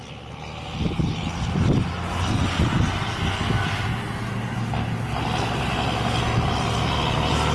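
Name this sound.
tractor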